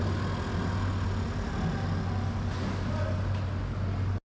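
Engines running: a steady low hum, with a motor scooter towing a cart as it pulls away. The sound drops out for a moment near the end.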